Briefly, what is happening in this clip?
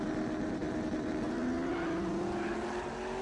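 Street drag cars revving at the line.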